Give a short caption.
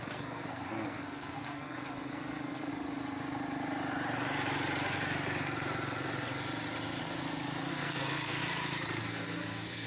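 Small motorcycle engines passing close one after another.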